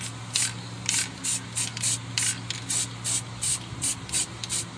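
Aerosol spray paint can spraying in short, quick bursts, about three a second, a hiss each time the nozzle is pressed as the paint goes onto the fan blade.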